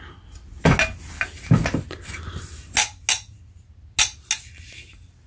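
Stainless steel grilling tongs being handled and worked open and shut: a series of about six short, sharp metal clicks.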